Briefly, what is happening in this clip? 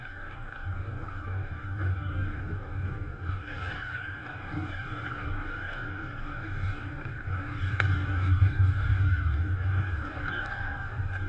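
Indoor ice-rink game sound: a steady hum and wash of skates scraping on the ice.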